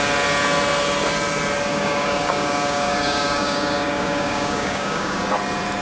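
A motor running steadily: an even drone of several held tones over a hiss, with no rise or fall.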